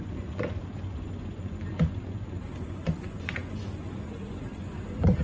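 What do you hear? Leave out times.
Scattered small clicks and knocks as popsicle sticks, wires and plastic parts of a toy airplane are handled on a workbench.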